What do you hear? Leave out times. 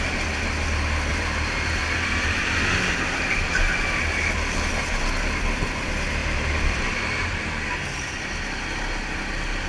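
Go-kart engine running at speed.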